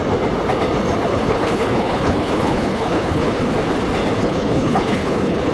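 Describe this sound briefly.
Korail Line 1 electric commuter train running past on the tracks, a steady rumble of wheels on rail.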